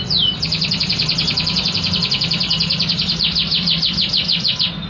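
Caged domestic canary singing loudly: three quick falling whistles, then a long fast trill of about ten notes a second that breaks off near the end.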